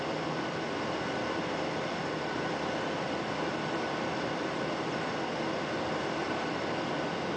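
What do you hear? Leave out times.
Boeing 737-800's CFM56-7B jet engines and rushing airflow heard inside the cabin while climbing after takeoff: a steady roar with a thin steady whine on top.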